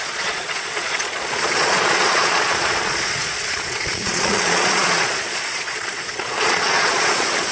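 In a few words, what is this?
skis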